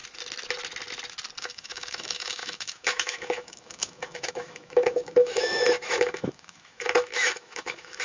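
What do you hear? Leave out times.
Hard plastic 3D-printed clamp parts, screws and a threaded rod are handled and fitted together, giving scattered clicks, taps and light scraping.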